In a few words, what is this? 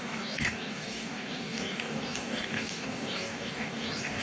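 machete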